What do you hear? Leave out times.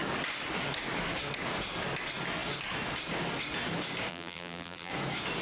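Ring rolling mill and forging machinery working red-hot steel.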